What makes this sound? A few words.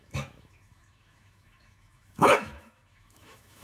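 dog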